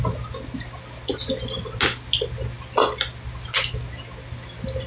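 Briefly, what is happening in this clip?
Close-up wet chewing and lip smacking while eating sticky braised pork hock.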